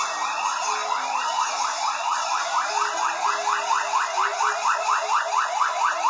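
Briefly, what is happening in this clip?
Several emergency-vehicle sirens sounding together.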